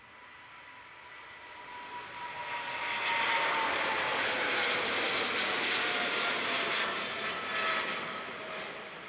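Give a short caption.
Boeing 777-300ER's GE90-115B turbofans at takeoff power as it rolls past and climbs away.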